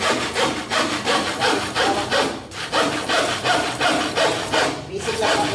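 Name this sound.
handsaw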